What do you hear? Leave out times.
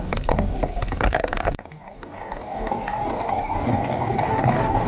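Scuba diving heard through an underwater camera housing.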